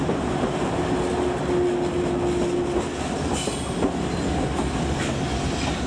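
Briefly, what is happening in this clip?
A 485 series 'Hana' electric train passes close by, its wheels clacking over the rail joints.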